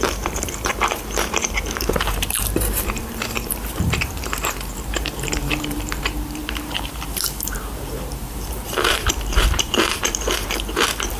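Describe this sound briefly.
A person chewing a mouthful of sushi roll, with many short, sharp mouth clicks.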